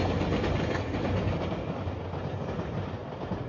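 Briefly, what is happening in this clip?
JR Shikoku 2700 series diesel limited-express train passing.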